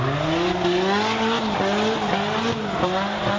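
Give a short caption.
Drift cars' engines revving hard, the pitch swinging up and down over and over as the throttle is worked through the slides, with a few sharp drops. Tyres squeal and hiss in several surges as the cars drift sideways.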